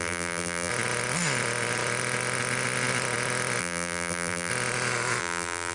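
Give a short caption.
Traxxas 2.5 nitro two-stroke RC engine idling steadily.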